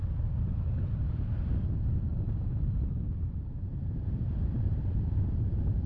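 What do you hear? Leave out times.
Wind rumbling steadily on the microphone of a moving Harley-Davidson Street Rod 750, with the motorcycle's engine running beneath it.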